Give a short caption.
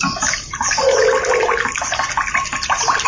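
Chopsticks stirring liquid in a bowl.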